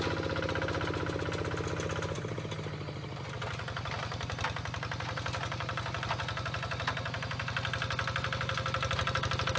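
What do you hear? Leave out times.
A two-wheel walking tractor's single-cylinder diesel engine running steadily under load as its cage wheels work the soil.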